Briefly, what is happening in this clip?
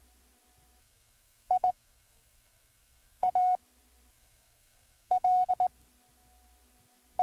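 Morse code sent as a single steady pitched tone at slow novice speed.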